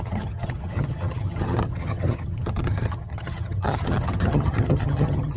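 Scraping and rustling of a leather stirrup leather being pushed and worked through a saddle's fleece-lined skirts, with scattered small knocks, over a steady low hum.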